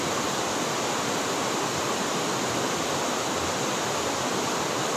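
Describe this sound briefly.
Small cascade on a rocky stream, white water rushing over the rocks in a steady, unbroken wash.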